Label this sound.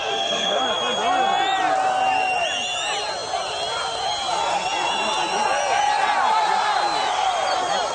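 crowd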